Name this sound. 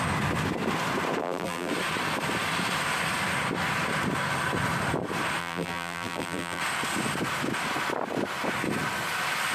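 combine harvester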